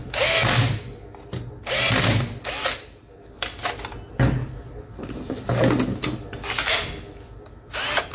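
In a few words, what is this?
cordless drill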